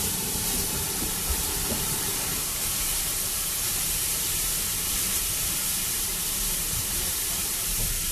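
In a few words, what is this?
steam locomotive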